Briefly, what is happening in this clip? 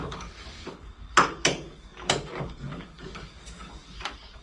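Irregular metallic clicks and clunks of a cam lock key being turned in the cam locks of a D1-8 lathe spindle nose, with the 5C collet chuck knocking against the spindle as it is handled.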